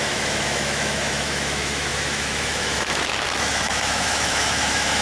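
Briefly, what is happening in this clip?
Cessna 152's four-cylinder Lycoming engine and propeller running steadily, heard inside the cabin on the landing approach.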